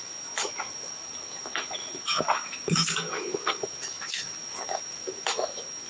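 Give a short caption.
Close-miked eating: slurping and chewing instant noodles, with scattered short clicks from a metal fork against a glass bowl.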